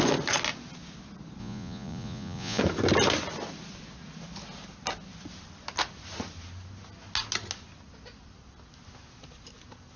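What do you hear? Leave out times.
Knocks, clicks and rustles of a bedroom being searched by hand: a bedside drawer rummaged through and things shifted.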